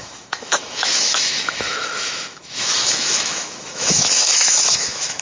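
A horse sniffing and blowing close to the microphone: several breathy puffs of about a second each, with a few light clicks in the first second or so.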